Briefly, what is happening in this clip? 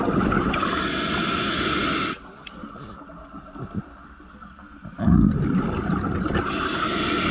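Scuba diver breathing through a regulator underwater.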